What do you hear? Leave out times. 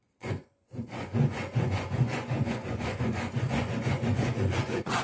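Hand saw cutting through beech wood with quick, regular back-and-forth strokes.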